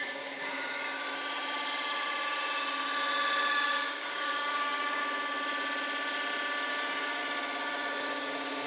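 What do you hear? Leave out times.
Router table running a small roundover bit, a steady high-pitched whine over the noise of the bit cutting the edges of a wooden box and drawer.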